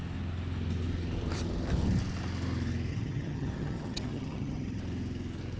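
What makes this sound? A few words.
engine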